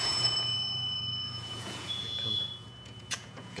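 Elevator signal chime ringing: one long high ringing tone, then a shorter, slightly higher tone. A sharp click follows near the end, over a low steady hum.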